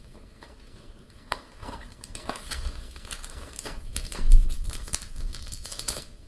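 Paper sleeves of After Eight chocolate mints rustling and crinkling as they are handled and the thin mints slid out, with a low thump about four and a half seconds in.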